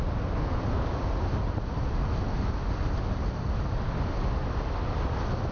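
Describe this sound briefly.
Loud, steady wind buffeting on the microphone of a camera riding on a moving vehicle, with road noise underneath.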